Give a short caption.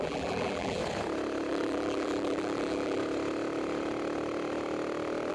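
Racing kart engine at race speed, heard close from on board. The pitch climbs steadily along the straights and drops off several times where the throttle comes off for corners.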